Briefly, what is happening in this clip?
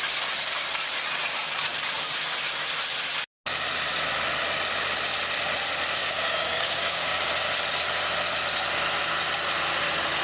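Tractor engine running steadily under load while pulling a chisel plough through stony soil, under a constant loud hiss.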